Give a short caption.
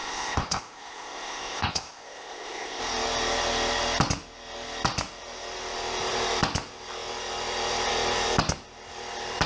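Pneumatic nail gun firing about fifteen times at uneven intervals, driving nails into laminate flooring, over the steady running of an air compressor.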